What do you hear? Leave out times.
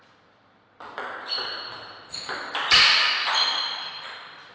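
Table tennis ball hit back and forth by paddles and bouncing on the table: rapid runs of sharp, ringing clicks in rallies, with short pauses between the points.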